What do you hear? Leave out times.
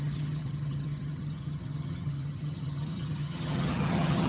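Honda PCX 150 scooter's single-cylinder engine running at low road speed, a steady low hum.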